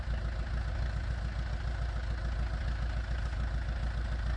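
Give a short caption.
A truck loaded with hay bales drives past with its engine running, the pitch falling and rising.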